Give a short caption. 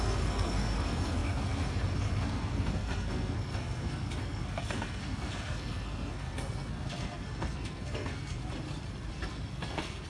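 A passenger train passing close by.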